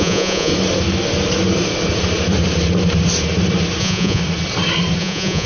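Steady low rumble of a running engine, swelling slightly now and then.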